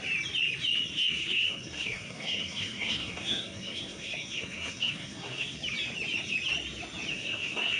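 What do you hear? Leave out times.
A flock of two-week-old ducklings peeping continuously, a dense chorus of short high chirps.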